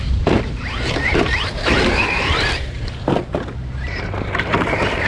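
Brushless electric motor and drivetrain of a 1/8-scale 4WD RC rally car whining, rising and falling in pitch with the throttle, with a few sharp knocks as the car lands and runs over the dirt.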